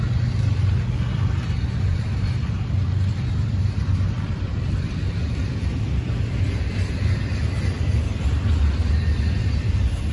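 A heavy engine running steadily, a continuous low rumble.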